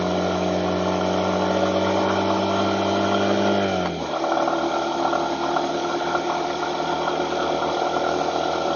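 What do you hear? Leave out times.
Honda FTR223's air-cooled single-cylinder four-stroke engine running quietly.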